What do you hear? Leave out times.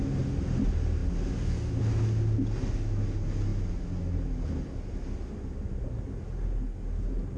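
Boat engine running steadily at speed, heard from inside the cabin, with water rushing along the hull.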